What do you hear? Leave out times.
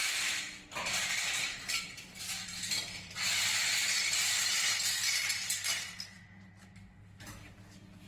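Deflashed parts clattering out of a cryogenic deflashing machine's perforated stainless drum into a plastic basket, in three long rushes.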